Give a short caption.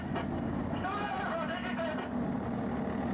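Diesel engines of main battle tanks running with a steady low drone.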